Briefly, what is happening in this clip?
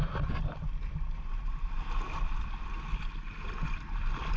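Muffled water noise picked up by a camera underwater.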